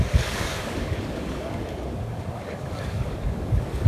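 Wind buffeting the microphone in irregular low gusts, over a steady hiss of distant surf.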